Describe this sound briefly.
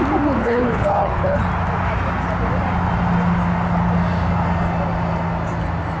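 Indistinct chatter of people talking near the arena rail.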